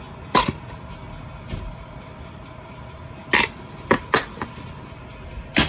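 Plastic DVD case being handled: a sharp click about half a second in, a quick run of four clicks as the case snaps open about three and a half seconds in, and one more snap near the end. A faint steady hum lies underneath.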